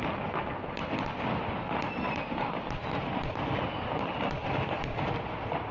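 Aerial fireworks shells bursting overhead: a string of sharp, loud bangs at an uneven pace of roughly two a second over a continuous noisy wash. The bangs stop about five seconds in.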